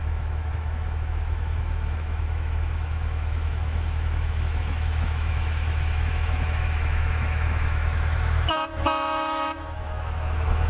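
Narrow-gauge diesel locomotive running steadily as it approaches, its running noise growing louder, then sounding its horn near the end: a very short toot followed by a blast of about a second.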